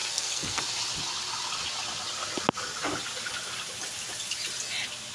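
A pot of sautéed beef skin, onion and ginger hissing on the stove, the sizzle fading slowly. A single sharp click comes about two and a half seconds in.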